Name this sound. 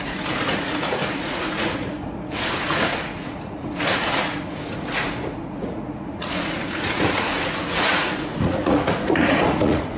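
tissue paper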